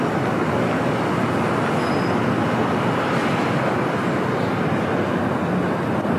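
Steady city street noise: a continuous even rumble and hiss of traffic, with no distinct events standing out.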